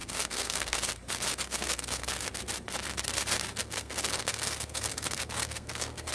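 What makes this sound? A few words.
sparkler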